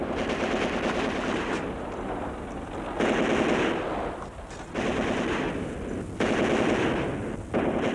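Bursts of automatic machine-gun fire, about five rapid bursts of a second or two each with short gaps between them.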